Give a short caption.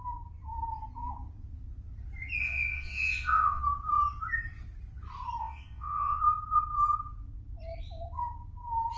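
Juvenile pied butcherbird singing: a run of short, fluting whistled phrases that glide up and down in pitch, with pauses between them. The last phrase climbs steeply.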